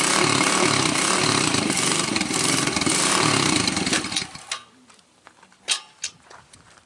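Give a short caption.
Small single-cylinder four-stroke engine of a 2012 Kawasaki KLX 110 dirt bike running loud and harsh with an uneven pulsing beat.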